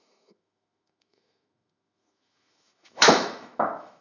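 Honma XP-1 driver striking a golf ball, one sharp crack about three seconds in after near silence at address, struck solidly off the face; a second, quieter knock follows about half a second later.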